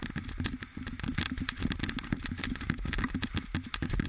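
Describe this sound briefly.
Mountain bike descending fast on a dirt trail: wind rushing over the onboard camera's microphone and tyres rumbling on the ground, with constant jolts and rattles as the bike goes over rough ground.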